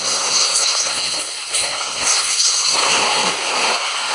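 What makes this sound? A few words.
deep frying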